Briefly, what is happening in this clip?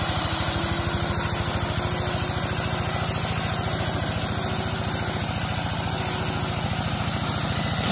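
Walk-behind hand tractor with a brush-mower attachment running steadily under load as it cuts through undergrowth, a steady engine pulse with a constant high hiss over it.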